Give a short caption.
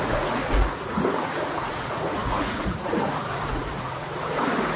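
Small waves washing on a sandy shore, with a steady high-pitched insect chorus.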